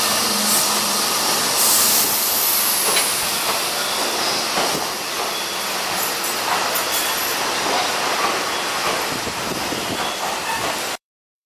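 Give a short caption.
Tobu 8000 series electric commuter train pulling into the station, its wheels running over the rail joints and points.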